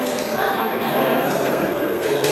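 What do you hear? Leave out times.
Indistinct chatter of several voices echoing in a large hall, with a few faint clicks.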